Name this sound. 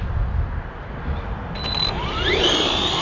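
RC car motor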